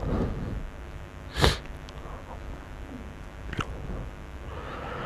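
Low room hiss with one quick sniff close to the microphone a little under one and a half seconds in, a faint click about three and a half seconds in, and a soft breath drawn in near the end.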